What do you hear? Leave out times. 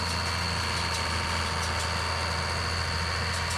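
Case IH 956XL tractor's six-cylinder diesel running steadily under load while driving a round baler-wrapper picking up hay.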